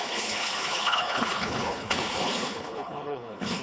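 A small white refrigerator crashing down concrete steps, with one loud bang about two seconds in and the clink of its spilled contents breaking, over people's shouting voices.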